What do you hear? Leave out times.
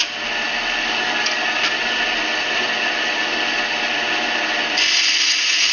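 Vertical band saw cutting a flat sheet.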